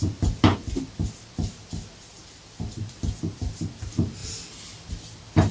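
Wooden spatula stirring peanut butter into thick whipped cream in a glass bowl: soft, dull thuds two or three a second, with two sharper knocks, one about half a second in and one near the end.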